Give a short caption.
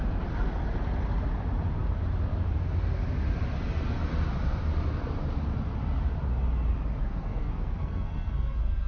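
Road traffic on a cobbled town street.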